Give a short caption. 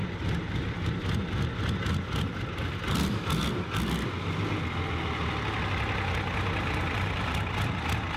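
Big engine swapped into a vintage tractor, running through open exhaust pipes.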